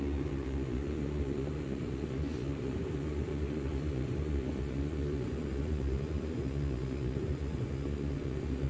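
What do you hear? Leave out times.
Airplane engines running steadily, heard from inside the passenger cabin while the plane taxis.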